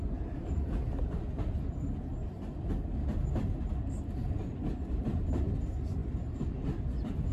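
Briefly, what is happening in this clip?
Steam-hauled passenger train running along the line: a steady low rumble of the coaches, with the clickety-clack of the wheels over rail joints now and then.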